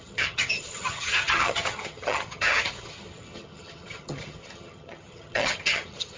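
Latex modelling balloon squeaking and rubbing in the hands as it is handled and its nozzle is knotted, in short irregular squeaks.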